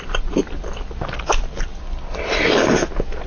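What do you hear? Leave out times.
Close-miked chewing and wet mouth sounds of eating cream spaghetti mixed with glass noodles, with noodles slurped in.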